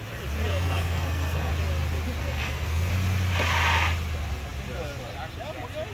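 Toyota Tundra pickup's V8 engine pulling under load as the truck climbs a steel flex ramp: a steady low drone that starts about half a second in and eases off near the end, with a short hiss about three and a half seconds in. Faint voices of onlookers behind it.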